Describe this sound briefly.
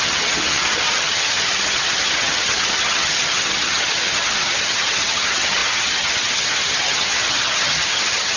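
Steady, even hiss of outdoor noise, strongest in the high range, with no distinct events.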